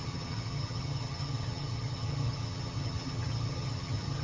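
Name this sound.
hum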